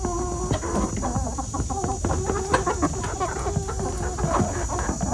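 A flock of chickens clucking in short, low notes while feeding, with frequent sharp clicks of beaks pecking at the feed tray and ground.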